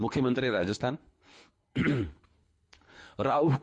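Speech only: a man talking in Hindi in short phrases with pauses between them.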